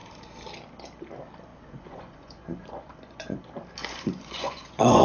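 A man swallowing a drink in gulps from a tumbler held to his mouth, with soft, irregular swallowing and mouth sounds. Near the end comes a short, loud vocal sound.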